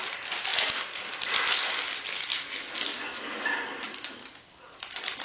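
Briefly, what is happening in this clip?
Christmas wrapping and tissue paper crinkling and rustling as a kitten pounces on it and tramples it, with many sharp clicks and taps throughout.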